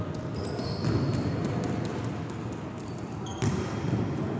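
Indoor volleyball play in a large, echoing gym. One sharp smack of the ball comes about three-quarters of the way through, with short squeaks of sneakers on the court floor.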